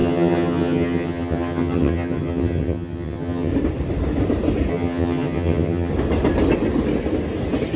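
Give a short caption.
Freight train of tank cars, covered hoppers and boxcars rolling past close by at a steady speed. Steel wheels rumble on the rails, with a repeated clickety-clack as the wheels cross rail joints.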